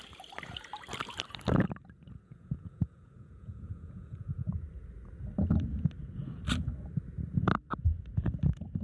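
River water splashing as the camera goes under about one and a half seconds in, then muffled underwater sound: irregular low thuds and knocks from movement in the water, a few sharp clicks, and a faint steady high hum.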